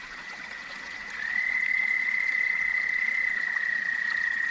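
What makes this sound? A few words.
frog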